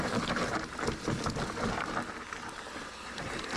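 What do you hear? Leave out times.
Electric mountain bike rolling slowly down a steep, narrow dirt trail: tyres crunching over dry leaves, soil and roots and the bike rattling, with many small knocks and scrapes as the pedals catch on the sides of the narrow rut.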